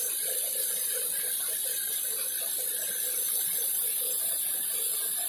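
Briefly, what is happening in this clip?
Tractor-powered bajra (pearl-millet) thresher running at working speed while stalks are fed into it: a loud, continuous mechanical clatter and squeal from the drum, pulleys and belts.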